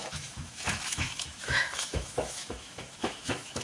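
Irregular light knocks and taps, a few each second.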